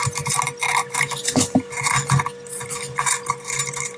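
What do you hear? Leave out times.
Aluminium bed-levelling knobs being threaded by hand onto the bed screws under an Ender 3 Pro's print bed: irregular small metallic clicks, ticks and scrapes, with a couple of sharper knocks.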